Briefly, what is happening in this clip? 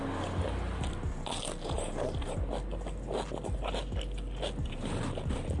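Crisp biting and chewing of raw cucumber close to the microphone.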